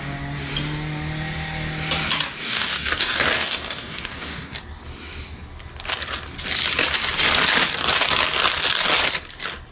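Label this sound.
plastic bag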